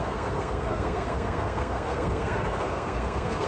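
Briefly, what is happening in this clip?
Steady rumble and clatter of ICF passenger-coach wheels on the track, heard from inside the moving coach.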